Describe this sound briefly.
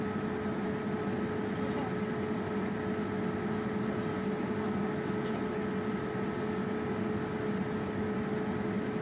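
Boeing 787-9 cabin noise during the climb: a steady rush of airflow with a constant engine hum and two steady tones from its Rolls-Royce Trent 1000 turbofans.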